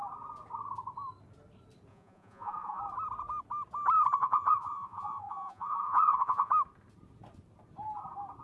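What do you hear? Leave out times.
Zebra doves (perkutut) cooing, several birds calling and answering one another.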